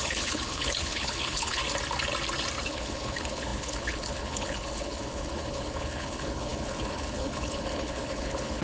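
Blended chile salsa poured through a mesh strainer into a hot pot, splashing and pattering for the first few seconds, then settling to a steady trickle as it drains through the mesh. Near the end, one sudden loud knock.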